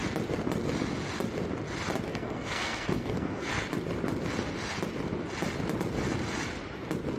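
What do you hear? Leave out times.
Fireworks display.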